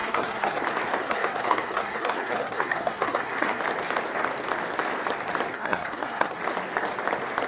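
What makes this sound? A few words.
applause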